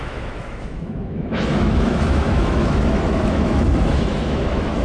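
Wind rushing over a handheld action camera's microphone as the camera moves quickly. It starts abruptly about a second in as a loud, steady rumbling rush that lasts to the end.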